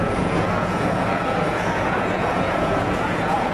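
Hubbub of a crowded eatery: many people talking at once over a steady background din.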